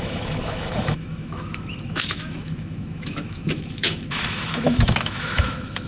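Scattered knocks and thuds as a netted barramundi and the landing net are handled on a boat deck, the loudest about five seconds in, over a steady low hum.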